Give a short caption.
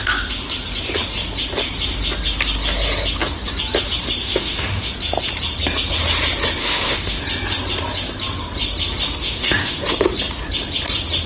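Close-miked eating sounds of chicken curry and rice eaten by hand: chewing, with sharp wet mouth smacks and clicks scattered through, over a steady high chirring in the background.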